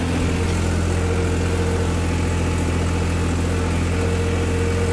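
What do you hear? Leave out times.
New Holland 3630 Plus tractor's three-cylinder diesel engine running steadily at full throttle while pulling an eight-by-eight disc harrow, with a steady whine over the engine note. The harrow's load pulls the engine down by roughly 250–300 rpm from its 2000 rpm setting.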